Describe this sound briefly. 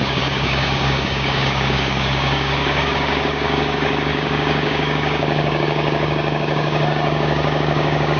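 Engine of a band sawmill running steadily while the blade cuts through a trembesi (rain tree) log, with a hiss of sawing over the engine hum.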